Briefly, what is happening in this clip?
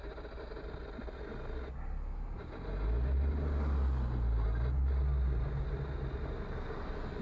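Car engine heard from inside the cabin while creeping in slow traffic.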